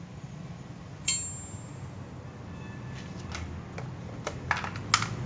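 Metal parts of a homemade drill-press stand being handled: one ringing metallic ping about half a second in, then a handful of sharp clicks and taps, over a steady low background rumble. The drill motor is not running.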